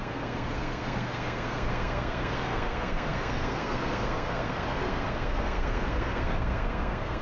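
Jet engines of an Airbus A319 airliner running as it rolls on the ground: a steady broad roar with a low hum under it and a faint thin whine around the middle. It cuts off abruptly near the end.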